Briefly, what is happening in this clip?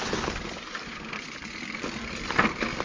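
Canyon Torque:ON electric mountain bike riding fast down a dirt forest singletrack: steady tyre and rolling noise broken by frequent irregular knocks and rattles as the bike goes over the rough trail.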